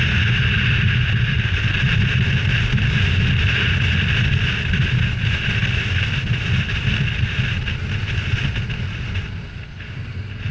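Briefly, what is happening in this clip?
Motorcycle ridden at road speed, heard from a helmet camera: a steady rush of wind over the microphone with the engine and tyre noise underneath.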